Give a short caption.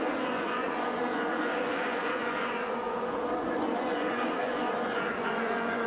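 Ferrari 360 Challenge race cars' V8 engines running hard as a pack goes by, several engine notes held steady together.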